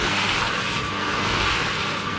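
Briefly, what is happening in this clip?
Electric cement mixer running, its drum turning a sand-and-cement mortar mix.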